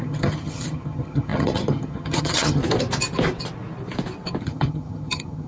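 A few light knocks and clicks of dishes and utensils being handled, spread over several seconds with quiet room sound between; the sharpest comes a little past halfway.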